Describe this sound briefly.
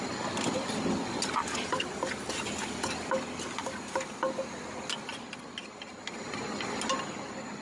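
Wooden pestle pounding papaya salad in a large mortar, with a spoon turning it.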